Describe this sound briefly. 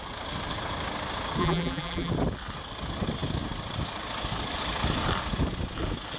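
DAF CF articulated lorry's diesel engine running at low speed as it reverses a semi-trailer, with a reversing alarm beeping.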